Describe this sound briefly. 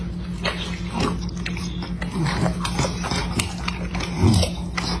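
A dog biting and chewing pieces of green fruit: many irregular crunching clicks over a steady low hum.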